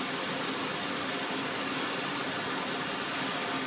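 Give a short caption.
Water pouring steadily from an overhead rain shower head, a constant hiss of spray falling on the tiles and on hair and skin.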